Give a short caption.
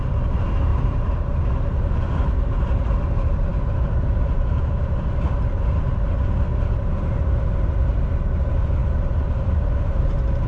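Semi truck driving at a steady speed: a continuous low engine and road drone with a faint steady hum on top, unchanging throughout.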